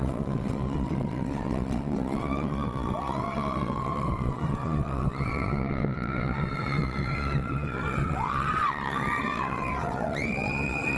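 Expedition Everest roller coaster train running along the track with a steady loud rumble and wind noise. Over it, riders scream and whoop in rising and falling shrieks, with a long high scream near the end.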